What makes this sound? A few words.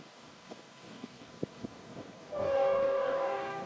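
train horn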